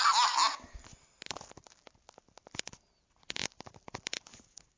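A high-pitched, wavering cry for under a second, then faint scattered clicks and taps.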